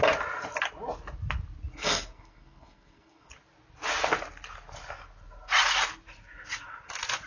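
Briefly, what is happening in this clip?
Clutter being handled during room cleaning: plastic bags and sacks rustling and loose objects scraped and knocked about in irregular bursts.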